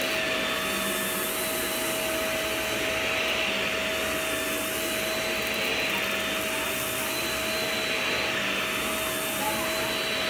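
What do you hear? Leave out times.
Vacuum cleaner running steadily over a rug, a constant motor hum with a high whine on top.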